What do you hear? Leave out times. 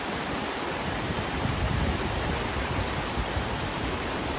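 Floodwater rushing down a street in a steady, loud wash, like a stream in spate.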